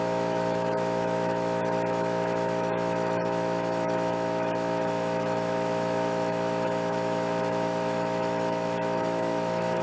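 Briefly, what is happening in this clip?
Small two-gallon oil-lubricated piston air compressor running steadily while it fills an air tank.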